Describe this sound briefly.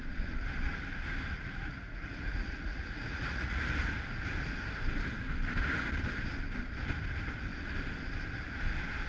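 Wind buffeting the microphone of a skier's action camera during a downhill run, with the steady hiss and scrape of skis sliding over packed snow; the level swells unevenly as speed and turns change.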